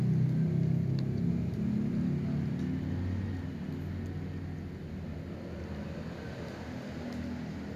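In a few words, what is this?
motor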